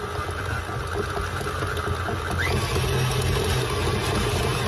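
KitchenAid stand mixer running steadily, whipping softened butter until fluffy. The motor hum grows louder about halfway through.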